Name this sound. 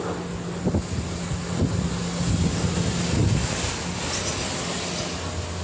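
road traffic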